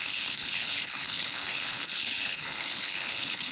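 Small DC gear motor with a plastic gearbox running steadily: a hissing whir of motor and gears with a faint pulse about twice a second.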